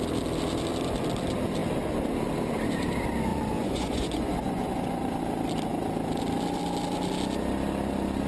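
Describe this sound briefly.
Go-kart engine running at racing speed, its pitch rising and falling as the kart accelerates and lifts off through the corners. It is heard from a camera mounted on the kart's fairing, with heavy vibration in the sound.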